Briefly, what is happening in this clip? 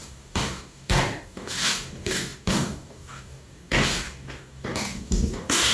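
Plastic dough scraper cutting through wet pizza dough and scraping on a stainless steel worktop, with hands pulling off and handling the sticky dough: a run of short, irregular scrapes and sticky tearing sounds.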